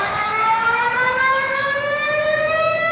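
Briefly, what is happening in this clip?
Civil defence warning siren.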